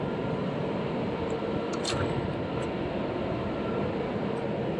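Steady rumbling background noise of a large store showroom, with one short click about two seconds in.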